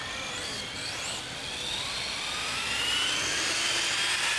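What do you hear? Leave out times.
Radio-controlled cars being driven hard, their motors whining and rising and falling in pitch as they speed up, slow and pass by.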